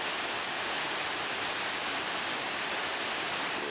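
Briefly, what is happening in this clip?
Steady rush of flowing river water, an even hiss that holds without a break.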